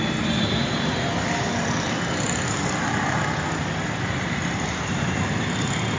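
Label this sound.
background noise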